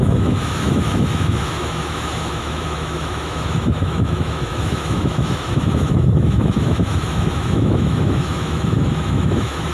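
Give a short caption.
Wind buffeting a phone's microphone, rising and falling in gusts, over a faint steady hum from a large ship's machinery.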